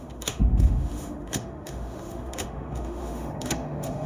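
Tarot cards being shuffled and handled by hand, with a sharp snap of cards about once a second and a low thump on the table just under a second in.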